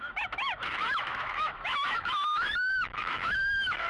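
A person screaming in a string of high-pitched cries, each rising then falling in pitch, the later ones held longer, as the car slides off the icy road.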